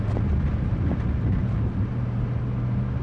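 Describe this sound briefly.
Steady road noise of a moving car heard from a microphone outside it.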